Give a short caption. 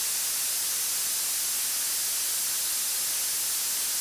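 7-tonne-class liquid-propellant rocket engine (KSLV-II Nuri third-stage engine, qualification model) firing at steady state during a long-duration burn test: a constant, loud hissing rush of exhaust noise, heaviest in the treble, with no change in level.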